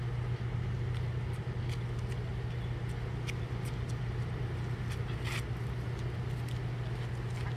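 Steady low drone of the training ship's diesel engine as it comes alongside the quay to berth, with a few faint clicks and a short rushing noise about halfway through.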